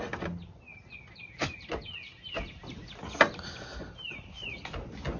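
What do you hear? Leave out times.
Oil filter pliers clicking and scraping against an over-tight spin-on oil filter as they are fitted and worked on it, with several sharp metallic knocks. A bird chirps repeatedly in the background.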